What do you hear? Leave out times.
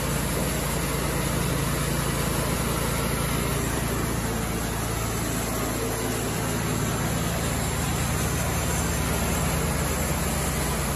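Engine of a Cook's MP-32 portable bandsaw mill running steadily.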